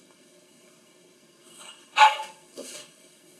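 A small dog gives one sharp bark about two seconds in, followed half a second later by a softer second bark. It is a demanding bark from a dog that wants another dog's bone.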